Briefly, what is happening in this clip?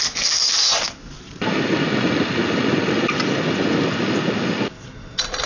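Hot smooth pebbles clattering and scraping in a metal wok as a metal spoon moves them over a pancake baking underneath. The rattling comes in several short bursts.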